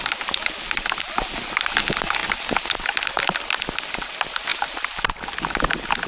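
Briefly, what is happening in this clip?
Rain.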